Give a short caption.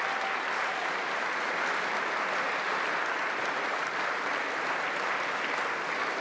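Audience applauding steadily: many hands clapping in a dense, even wash.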